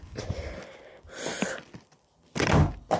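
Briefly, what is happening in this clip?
A string of knocks, bumps and scuffs from things being handled and moved about.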